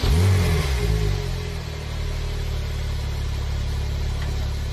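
A motor vehicle's engine revs up and back down about a third of a second in, then runs on steadily at an even low pitch.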